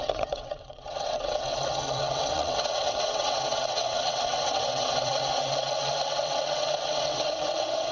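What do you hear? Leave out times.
A few sharp clicks.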